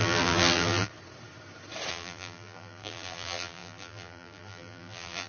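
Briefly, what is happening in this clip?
Steady hiss of water boiling in a steel pot.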